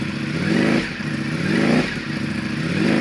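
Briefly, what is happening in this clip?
A 2023 Ducati Panigale V4 R's V4 engine, through a new Akrapovic full titanium exhaust with the baffles in, is started for the first time.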